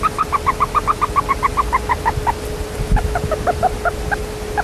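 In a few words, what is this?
hamster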